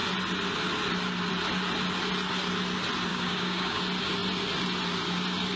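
Heavy diesel mining machinery running: a steady, loud engine drone from the large wheel loader and haul truck, with no distinct knocks or impacts.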